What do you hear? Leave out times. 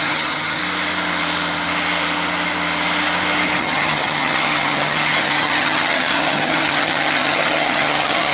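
Fendt 820 Vario tractor's six-cylinder diesel engine running under load as it pulls a Kverneland six-furrow plough through the soil on a slope. It grows steadily louder as the tractor comes closer.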